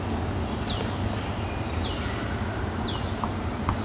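Three faint high chirps, each sliding quickly down in pitch, over a low steady room hum, with a few soft ticks.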